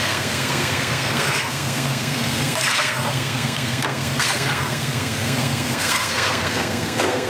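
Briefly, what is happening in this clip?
Food frying in a large pan and stirred with a spatula in repeated scraping strokes, over a steady sizzle and a constant low hum.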